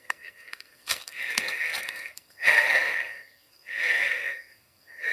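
A man breathing heavily through exertion, about four long breaths a second or so apart, with a few small clicks of stone as a quartz crystal is pried loose from the vein by hand.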